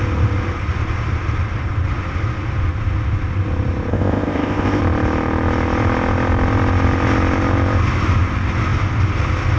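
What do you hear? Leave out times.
Motorbike engine running while riding, over a constant low wind rumble on the microphone.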